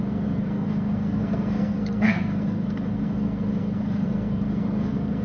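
Steady low hum of a car heard from inside the cabin, with one brief faint sound about two seconds in.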